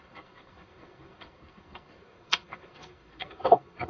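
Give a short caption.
Hand wiring work: irregular small clicks, scrapes and taps of wire ends and terminal screws being worked into a plastic push-button station and contactor, with hand tools set down on a wooden bench.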